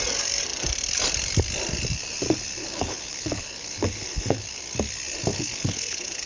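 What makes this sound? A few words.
footsteps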